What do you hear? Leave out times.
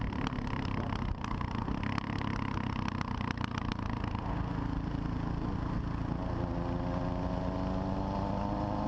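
CCM R30 supermoto's 644 cc single-cylinder engine under way, its pitch climbing as it accelerates and dropping at gear changes, a couple of times over, with wind noise on the microphone.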